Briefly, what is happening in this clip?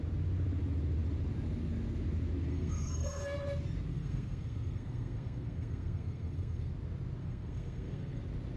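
Heavy road traffic heard from a moving Honda Beat scooter among motorcycles and container trucks: a steady engine and road rumble.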